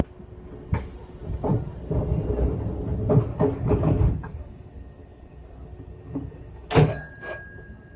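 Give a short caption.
A stationary Hankyu electric train at the platform: sharp clicks and a cluster of clunks and knocks.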